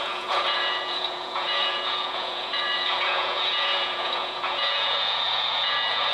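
K-Line O-scale New York Central Hudson model steam locomotive running slowly, with a steady, loud steam hiss and a lower held tone that sounds for about four seconds in the middle.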